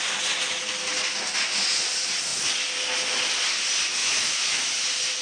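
Pet-grooming high-velocity dryer blowing air through its hose onto a wet dog's coat: a loud, steady hiss with a faint steady hum under it. It cuts off suddenly near the end.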